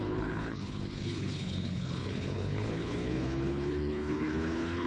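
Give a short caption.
YCF SM 190 Daytona pit bike's single-cylinder four-stroke engine at racing pace, heard from on board. The pitch climbs under throttle and drops sharply again and again as the rider shifts gear and backs off into the corners, over a steady rush of wind.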